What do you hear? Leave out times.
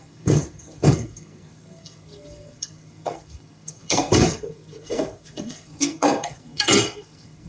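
Scattered, irregular clicks and knocks of hands working a cable into an overhead metal electrical box, with a faint steady low hum underneath.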